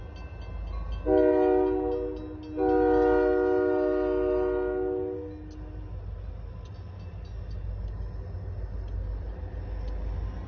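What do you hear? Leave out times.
Buffalo & Pittsburgh GP40-3 diesel locomotive sounding its air horn in the grade-crossing pattern: long, long, short, long.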